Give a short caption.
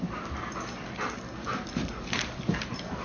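German Shepherds playing together, giving short irregular whines, yips and growls, with scuffling between them.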